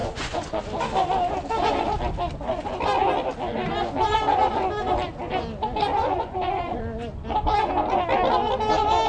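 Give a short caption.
A mixed flock of Canada geese and trumpeter swans honking continuously, many overlapping calls at once.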